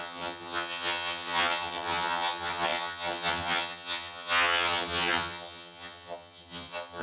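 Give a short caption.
Paper handling: envelopes being torn open and the papers inside unfolded and leafed through, a string of dry rustles and rips.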